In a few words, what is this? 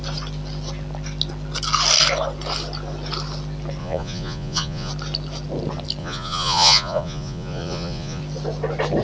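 eating watermelon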